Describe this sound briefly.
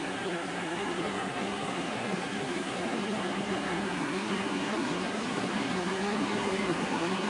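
Cab interior of a Fendt Rogator 932 self-propelled sprayer driving through a cornfield: a steady machine drone with a constant hum.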